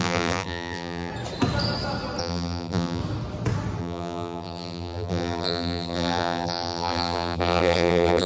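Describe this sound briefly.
A basketball bouncing on an indoor court floor: several separate bounces with echo in a large gym hall.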